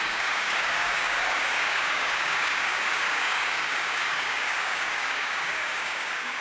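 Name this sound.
audience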